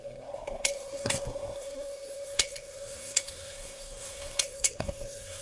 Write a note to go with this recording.
To create a garden for listening and international cooperation which appeals to all of the senses - this is the aim of Datscha-Radio. For 7 days, 24 hours, from 24th to 31st of August, we will be broadcasting directly from a typical Berlin garden patch. Rain or shine!